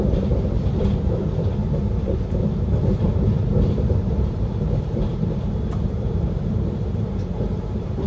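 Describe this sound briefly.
Inside an Italo high-speed train rolling over the tracks, heard from the passenger cabin: a steady low rumble with occasional faint clicks of the wheels over rail joints and points.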